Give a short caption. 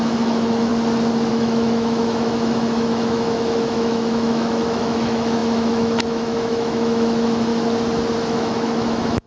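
Steady mechanical hum over a rushing noise, with a low tone and a tone an octave above it held throughout.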